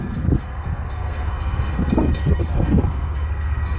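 Approaching Union Pacific freight train led by a GE C45ACCTE (ES44AC) diesel locomotive: a steady low rumble broken by irregular low thumps. At the very end the locomotive's air horn starts to blow, a chord of several steady notes.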